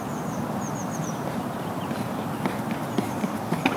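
A pole vaulter's running footsteps on the rubber track during the run-up, growing louder in the second half and ending in a sharp knock just before the take-off.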